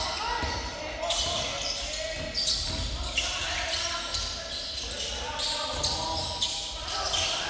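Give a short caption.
A basketball bouncing on an indoor court now and then, as a few irregular knocks, over indistinct overlapping voices of players and onlookers, all echoing in a large sports hall.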